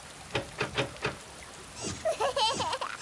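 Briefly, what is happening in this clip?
Rain pouring steadily through holes in a roof, with single drips plinking down into the room.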